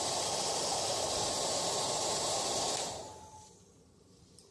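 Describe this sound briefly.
Hair dryer blowing with a steady hiss and a faint, constant whine.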